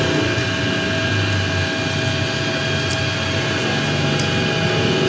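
A fan running steadily: a low hum with a few faint, unchanging whining tones above it.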